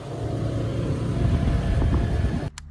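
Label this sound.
car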